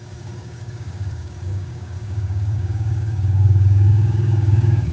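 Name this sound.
engine rumble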